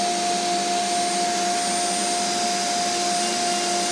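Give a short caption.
Table-mounted wood router running at full speed while a disc is turned over its bit to mill a 3 mm deep circular recess.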